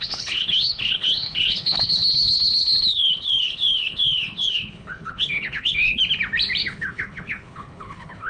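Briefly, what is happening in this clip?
Small birds chirping busily, many quick high chirps sweeping up and down in pitch.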